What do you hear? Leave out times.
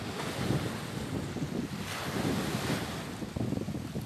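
Small sea waves breaking and washing over the sand at the water's edge.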